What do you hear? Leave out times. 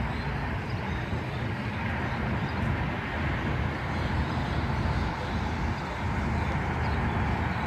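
Steady vehicle and road-traffic noise, with a constant low hum.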